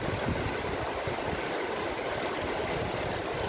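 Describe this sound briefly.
Fast, shallow mountain river rushing over rocks: a steady, unbroken sound of whitewater rapids.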